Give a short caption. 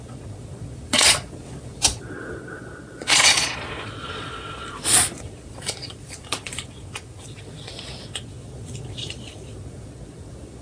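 Grey plastic model kit parts being clipped off their sprue.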